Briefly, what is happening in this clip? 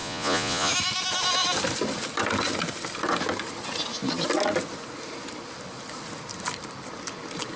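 Goat bleating.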